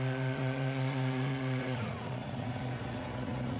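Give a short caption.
Two-stroke gas backpack leaf blower, an ECHO PB-8010, revving up to full throttle and running steady with a rush of air.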